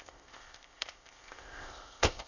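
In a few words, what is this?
bow and arrow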